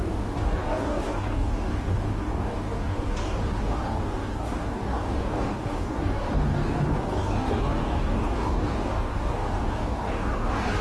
Poznań, Jerzyce district, Rialto Cinema - people leaving the cinema after the show
late evening, wet ambience in front of the cinema, spectators leaving the building, everybody in great mood after watching the last Woody Allen movie. the employees are closing the cinema.
Poznań, Poland